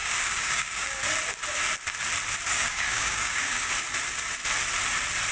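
Onion and tomato spice paste sizzling steadily in hot oil in a wok.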